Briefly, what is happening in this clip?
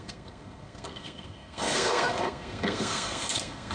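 Hands rubbing and sliding over a dry-assembled wooden frame taped with blue painter's tape: a few scraping strokes.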